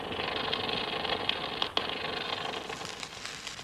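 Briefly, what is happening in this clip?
Manual metal arc (stick) welding arc burning: a steady crackling hiss with a few sharp pops as the flux-coated electrode melts into the weld pool.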